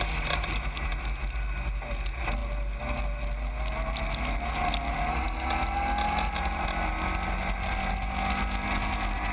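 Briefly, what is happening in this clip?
Caterham 7 race car's engine at racing speed.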